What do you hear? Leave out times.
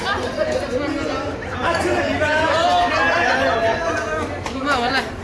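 Lively chatter of several people talking over one another, continuous throughout.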